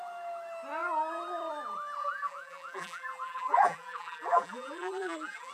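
A small dog howling along with fire truck sirens: one siren wails slowly downward in pitch while a second yelps quickly over it, and the dog's howls rise and fall twice. Short, sharp, loud cries from the dog break in about two-thirds of the way through, and near the end the wailing siren starts rising again.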